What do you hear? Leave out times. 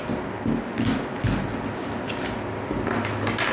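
A few light clicks and taps of tarot cards being handled on a table, spaced irregularly.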